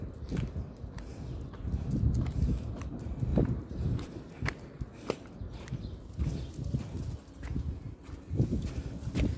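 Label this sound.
footsteps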